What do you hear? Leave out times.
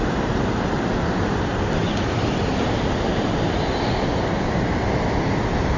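Steady rushing of fast river current, mixed with wind buffeting the microphone.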